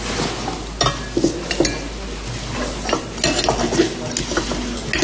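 Knife and fork clinking against a plate while food is cut: a scattering of short, light clinks, the sharpest about three seconds in and again near the end.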